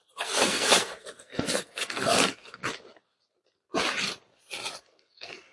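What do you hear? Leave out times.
Fabric carry bag rustling and scraping in irregular bursts as a folded camping cot is worked down into it.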